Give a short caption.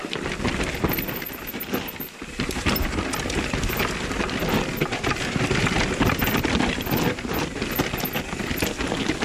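Mountain-bike tyre noise and chassis rattle on a rough trail descent.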